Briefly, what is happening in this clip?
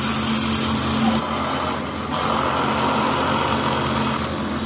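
Drill press motor running while the bit cuts into a cast brake cylinder body clamped in a jig, with a few sharp clicks.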